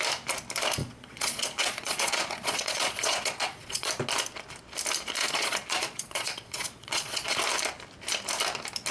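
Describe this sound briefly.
Stickerless MoYu magnetic Skewb being turned by hand: its plastic pieces clack and click as the layers are turned in quick runs with short pauses between them.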